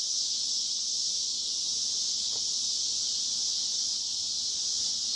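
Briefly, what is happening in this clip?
A chorus of cicadas calling at full throttle: a loud, steady, high-pitched drone that holds without a break.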